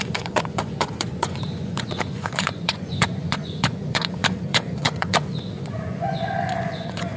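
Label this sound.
candy wrapper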